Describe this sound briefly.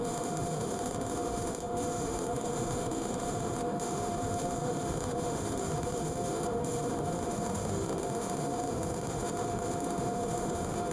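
MIG welding arc running a root pass on a horizontal groove joint, a steady crackling hiss without a break, with a steady hum underneath.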